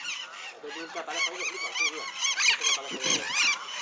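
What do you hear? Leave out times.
Austral parakeets chattering and chirping.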